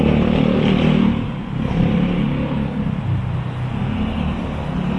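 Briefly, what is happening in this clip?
City street traffic: cars passing close by, each swelling and fading.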